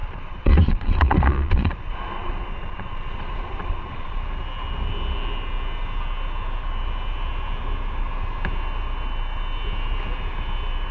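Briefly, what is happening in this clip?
Motorcycle on the move: steady engine and wind noise.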